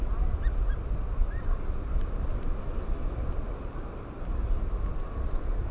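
Wind buffeting the microphone with a heavy, uneven rumble that eases briefly about halfway through, over open-sea ambience. A few faint short bird calls sound through it.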